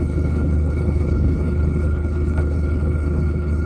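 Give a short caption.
Engine and propeller of a light aircraft in flight: a loud, steady drone whose pitch holds even throughout.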